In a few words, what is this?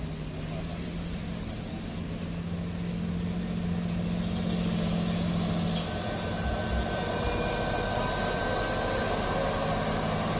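truck engine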